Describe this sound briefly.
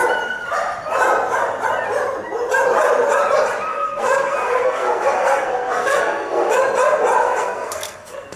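Shelter dogs in kennels barking and yelping over one another, an almost unbroken din with a couple of brief lulls.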